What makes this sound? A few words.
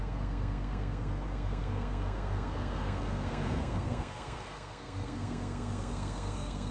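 train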